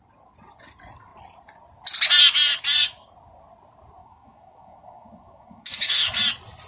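Black-capped chickadee giving harsh chattering calls close to the microphone: two loud bursts about a second long, a few seconds apart, with fainter calls just before the first.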